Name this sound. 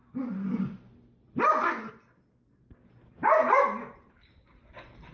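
dog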